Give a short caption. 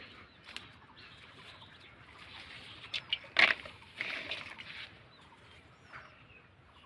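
Rustling of bean vines and leaves as pods are picked by hand.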